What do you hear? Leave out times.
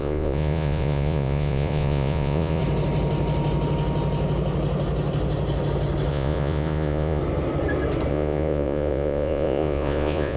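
Diesel switcher locomotives running under load as they haul a heavy rail transporter along the track: a steady low engine drone with wheel and rail rattle.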